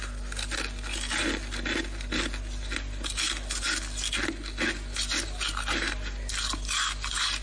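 Thick, snowy freezer frost being scraped, a run of crunchy, rasping strokes at about two a second, with a steady low hum underneath.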